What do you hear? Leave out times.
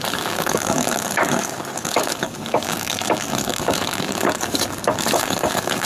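Water spraying onto woven polypropylene earthbags, wetting the damp-soil fill.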